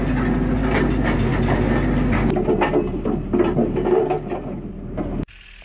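Tescar limited-access drill rig working under load as its kelly bar turns a core barrel into very hard, fractured sandstone: a steady engine drone with constant grinding and crackling of rock under the cutting teeth. About five seconds in it drops abruptly to a quieter, steady engine hum.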